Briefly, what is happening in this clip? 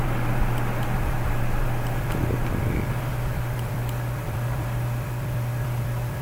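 Steady low hum with background hiss.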